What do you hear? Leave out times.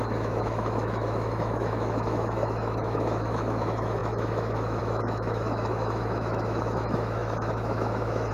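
Water pouring steadily from a pipe outlet into a reservoir, an even rushing, over a constant low hum.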